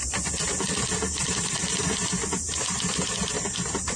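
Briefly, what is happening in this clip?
A 1960 Olympia SM-4 manual typewriter being typed on: quick runs of key and typebar strikes with the carriage stepping along, broken by short pauses.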